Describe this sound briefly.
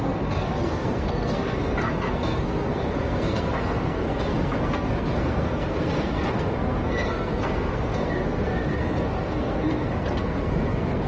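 Coal lumps clinking and scraping against a metal scoop and bunker as the fire of a Sentinel steam waggon's vertical boiler is stoked, over a steady rushing noise.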